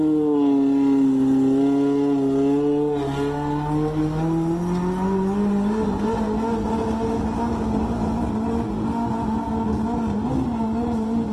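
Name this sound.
tractor engine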